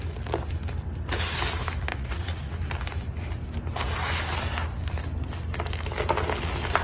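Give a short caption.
Hands crushing and crumbling blocks of gym chalk in a heap of loose chalk powder: many small crunches and crackles, with longer gritty rustling stretches as handfuls are squeezed and rubbed apart. A steady low hum runs underneath.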